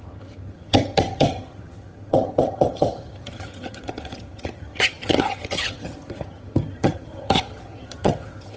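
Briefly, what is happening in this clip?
Unboxing noises: clear plastic wrap crinkling and rustling in a cardboard box, with sharp clacks of hard plastic toy pieces being knocked and set down.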